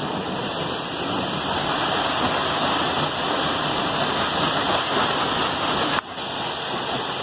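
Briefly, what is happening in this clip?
Tall waterfall.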